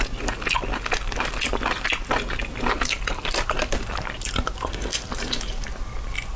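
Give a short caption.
A person biting and chewing a whole cooked octopus, an irregular run of short clicks and smacks of mouth and flesh with no break.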